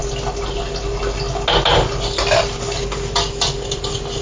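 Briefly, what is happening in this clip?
A spatula and a metal spoon scraping and knocking against a metal wok while a thick sauce is stirred.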